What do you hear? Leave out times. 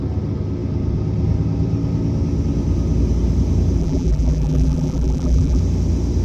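Mercedes-Benz Citaro O530 city bus engine running under load, heard from inside the bus.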